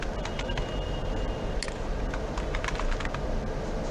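Computer keyboard typing: irregular key clicks, with one sharper click a little under two seconds in, over a steady low hum.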